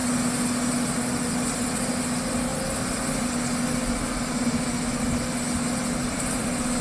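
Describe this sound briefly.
Hyundai crawler excavator's diesel engine running steadily at a constant pitch.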